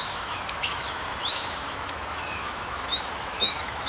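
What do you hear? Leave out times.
Songbirds singing outdoors.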